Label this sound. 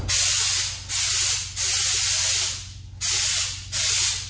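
spray gun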